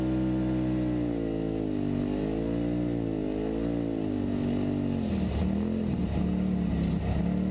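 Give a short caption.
2017 Polaris RZR Turbo side-by-side's turbocharged twin-cylinder engine, heard from inside the open cab, running under way.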